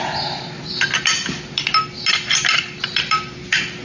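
Steel wrenches clinking against each other as one is picked out: a quick, irregular series of metallic clicks and clanks, some ringing briefly, starting about a second in.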